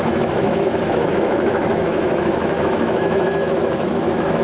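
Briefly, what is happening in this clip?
Helicopter engine and rotor noise, loud and steady.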